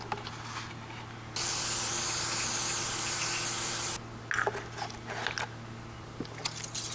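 Aerosol spray can with a straw nozzle hissing steadily for about two and a half seconds as it sprays a small part, followed by two sharp clicks about a second apart.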